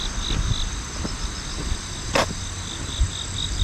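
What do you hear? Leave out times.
Crickets and other insects chirping in fast pulsed trains over a steady high-pitched insect drone.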